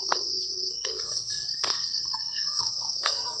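Steady high-pitched drone of an insect chorus in the vegetation, with a few soft knocks at irregular moments.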